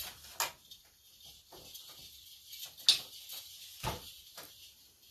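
Wooden loom being handled while warp ends are shaken out behind the reed: scattered light knocks and taps on the wood, with a sharper click about three seconds in and a duller thump about a second later.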